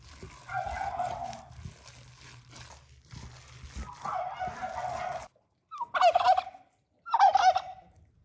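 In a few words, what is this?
turkey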